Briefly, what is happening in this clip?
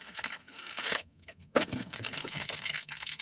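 A minifigure blind pack being torn open by hand.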